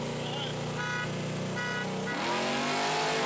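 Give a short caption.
Car engines pulling at full throttle side by side, the pitch climbing through each gear and dropping at the shifts, several times.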